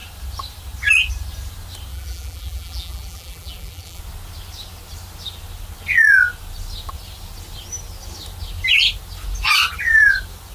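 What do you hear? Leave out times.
Small birds chirping outdoors: scattered short, sharp calls that drop in pitch.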